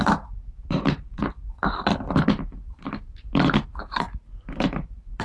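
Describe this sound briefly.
Plastic stacking cups clicking, knocking and scraping on a plastic box lid as a Senegal parrot grips, lifts and sets them down with its beak, in irregular clusters of clatter.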